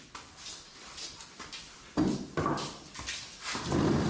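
Wooden benches and a table being moved on a concrete floor: a sharp knock about two seconds in as a piece is set down, then a low scraping rumble near the end as the table is pushed into place.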